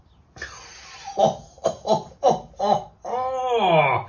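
A man laughing after a sip of beer: a breathy exhale, then about five short laughs in quick succession, ending in one longer drawn-out laugh that rises and falls in pitch.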